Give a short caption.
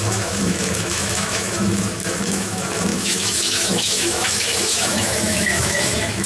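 Ragi adai dough sizzling on a hot cast-iron tawa: a steady hiss with scattered crackles, over a low steady hum.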